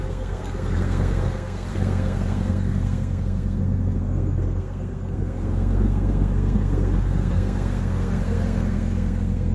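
A vehicle engine runs with a steady low drone while driving over a muddy dirt track, with wind noise on the microphone.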